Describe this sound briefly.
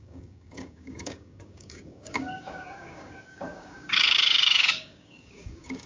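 Crescent-chested babbler (tepus pipi perak) calling.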